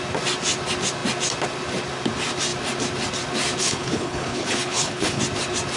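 Hand sanding block rubbed over a painted chipboard box in quick, irregular back-and-forth strokes, each a short dry scratch. The sandpaper is clogged and worn down.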